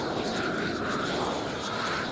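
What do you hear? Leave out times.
Hose-fed roofing torch burning with a steady, loud roar while its flame heats the underside of a torch-down roll roofing membrane as it is unrolled, melting the plastic film and the bitumen so the roll bonds.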